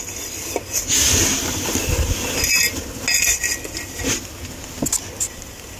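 Horsefield tortoise feeding from a stainless steel bowl of pellets: irregular crunches and sharp clinks as its beak and the pellets knock against the metal bowl, about half a dozen spread over several seconds.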